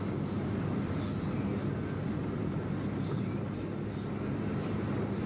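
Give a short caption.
Steady in-cabin drive noise of a Perodua Axia cruising on the highway: the low drone of its 1.0-litre three-cylinder engine under tyre and road rumble and wind noise.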